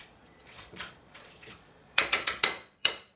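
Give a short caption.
Metal potato masher working avocado in a mixing bowl: soft mashing strokes with light knocks.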